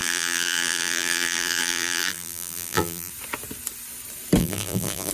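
Salt grinder grinding salt over a skillet of sautéing onions: a steady grinding noise that stops suddenly about two seconds in. After that come a few light knocks and scrapes of a wooden spatula in the pan.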